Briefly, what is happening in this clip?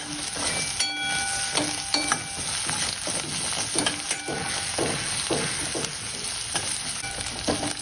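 Chopped onion, green chillies, garlic and ginger sizzling in hot oil in a stainless steel kadhai while being sautéed. A steel spoon repeatedly scrapes and knocks against the pan.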